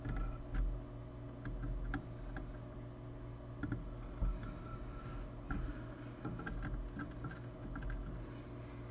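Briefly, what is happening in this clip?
Light clicks and taps of small hand tools on a UPS circuit board, over a steady low hum.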